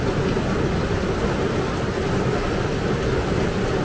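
Heavy downpour, a steady dense hiss of rain, heard from inside a parked car.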